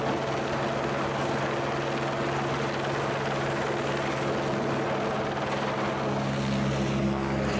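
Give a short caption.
Helicopter working overhead with a mast slung on a long line: a loud, steady rotor and turbine sound with several held tones.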